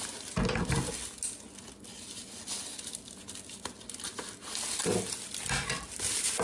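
White packing paper rustling and crinkling as wrapped parts are unwrapped by hand. It comes in a few irregular bursts, with a quieter stretch in the middle.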